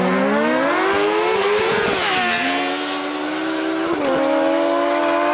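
Two sport motorcycles launching off a drag-strip start line at full throttle. The engines climb steadily in pitch, and the pitch drops sharply at each upshift, about two seconds in and again about four seconds in.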